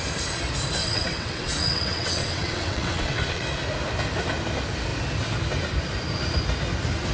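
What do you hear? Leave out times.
Double-stack intermodal container cars of a BNSF freight train rolling past: a steady rumble of steel wheels on rail, with scattered clicks and faint high wheel squeals at times.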